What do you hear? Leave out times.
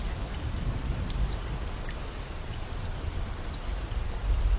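Steady rain, an even hiss of drops.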